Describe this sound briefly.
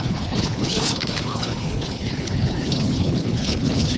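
Wind buffeting the microphone and water rushing and splashing around the hull of a small boat under way on choppy lake water, as a steady noise.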